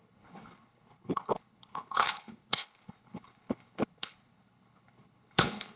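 Handling clicks and knocks of an Umarex CPS CO2 air pistol as its CO2 cartridge holder is fitted back into the grip. There are a few separate sharp clicks, a short rushing scrape about two seconds in, and the loudest snap near the end, followed quickly by a second click.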